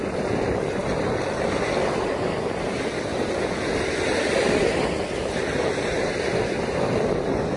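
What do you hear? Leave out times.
Lake Michigan waves washing up on a pebbly beach, a steady rushing that swells now and then, with wind buffeting the microphone.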